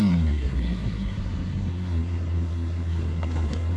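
Bass boat's outboard motor running at low speed, dropping in pitch from a brief rev at the start and settling into a steady low drone, with a faint high whine over the first few seconds.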